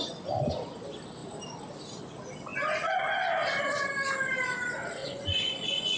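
A rooster crowing once, faint, a single long call starting about three seconds in and lasting about two seconds.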